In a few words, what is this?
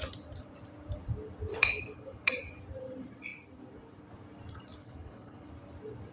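cutlery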